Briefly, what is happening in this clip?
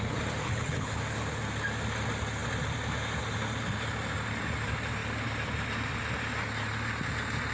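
Farm tractor's diesel engine running steadily under load while it drives a mini round baler baling rice straw, a constant low engine hum with machinery noise over it.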